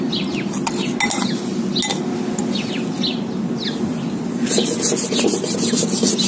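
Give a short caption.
Wide flat brush stroking back and forth across watercolour paper in quick, scratchy spells, with a few sharp taps of the brush against a cup early on.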